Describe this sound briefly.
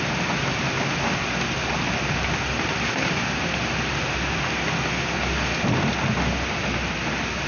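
Heavy rain falling steadily and splashing on wet pavement, with a few sharp drip or splash ticks.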